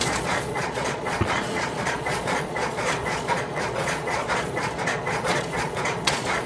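A steady stream of short, scratchy rubbing noises as hands handle and pull the insulated conductors of a 25-pair telephone cable and work them into an AMP/Champ connector held in its termination tool.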